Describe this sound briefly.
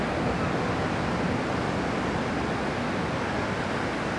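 Ocean surf: a steady wash of waves breaking.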